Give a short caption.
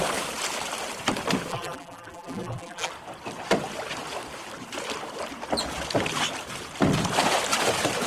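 Wind buffeting the microphone over sea water splashing against the side of a boat, with scattered knocks.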